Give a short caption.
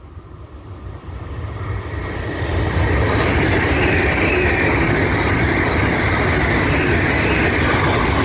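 SBB electric passenger train built by Stadler passing close by, with wheel-on-rail rumble and hiss.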